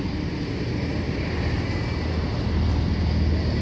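Loaded coal hopper wagons of a freight train rolling past on the rails, a steady rumble of wheels and wagon bodies that swells slightly toward the end.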